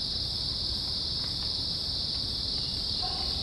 Hualong Ln., Yuchi Township, Nantou County - In the woods
Insects called, Birds call, Cicadas cries, Dog barking
Zoom H2n MS+XY
Puli Township, 華龍巷164號, 19 September, 06:03